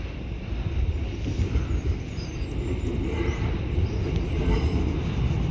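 British Rail Class 153 diesel multiple unit approaching, with a low rumble of engine and wheels on rail that grows gradually louder.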